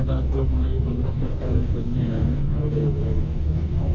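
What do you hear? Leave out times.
A bus driving along the road, heard from inside the passenger cabin: a loud, steady low rumble of engine and road noise.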